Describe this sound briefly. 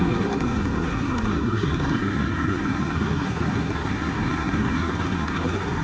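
Simson 50 cc two-stroke moped engine running on the move, its note wavering gently up and down with the throttle.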